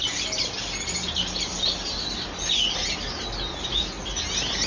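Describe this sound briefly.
Many small aviary birds chirping and calling together.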